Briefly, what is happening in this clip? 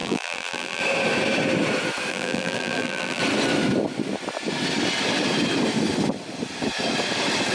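Red DB double-deck regional train rolling past along the platform track, its wheels clattering over rail joints and points.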